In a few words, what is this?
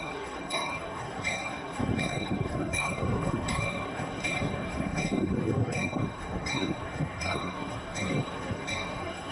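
locomotive bell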